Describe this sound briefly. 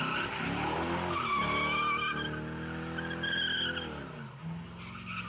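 Car drifting: the engine revs up and falls back again and again while the tyres squeal in long screeches, dropping in pitch as each slide ends.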